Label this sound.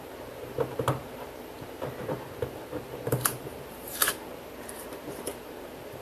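tape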